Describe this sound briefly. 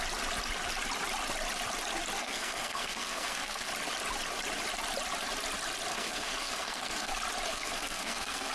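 Steady rush of a flowing stream, an even hiss without breaks.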